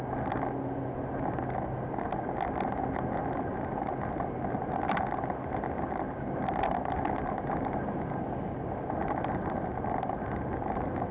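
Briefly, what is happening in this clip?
Motorboat, likely powered by a Mercury Verado outboard, running at speed across choppy water: a steady engine drone under rushing wind and water.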